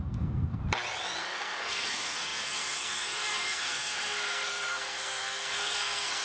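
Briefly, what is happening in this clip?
Corded circular saw running and cutting into a pine 2x rafter board, making shallow passes for a bird's-mouth notch.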